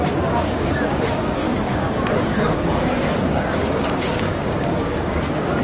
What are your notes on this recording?
international crowd waiting at the lifts of the tower. traffic passing bye. international cityscapes - topographic field recordings and social ambiences